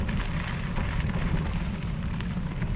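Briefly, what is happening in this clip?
Wind buffeting the microphone during an electric mountain bike ride, with crackling and rattling from the tyres on a rough trail.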